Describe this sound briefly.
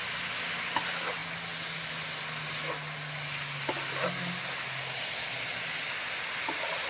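Food sizzling steadily in a hot wok as pig blood cubes and bean sprouts are stir-fried.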